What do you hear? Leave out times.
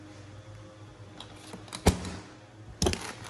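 Black hard-shell plastic equipment case being shut.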